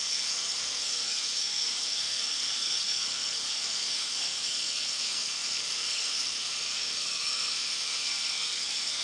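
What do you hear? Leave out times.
Electric reciprocating saw's motor running steadily, a loud high-pitched whine that holds the same level throughout.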